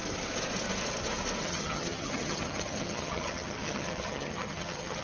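Heavy rain on a moving car, heard from inside the cabin: a steady hiss of rain and wet road over a low rumble of the car.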